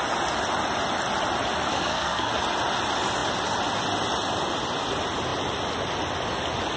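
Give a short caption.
Small river rushing over a low weir in its stone-walled channel: a steady, even rush of water.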